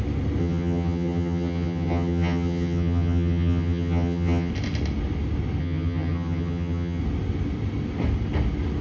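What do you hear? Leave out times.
Meitetsu 6000 series electric train running slowly into a station, heard from inside the front car.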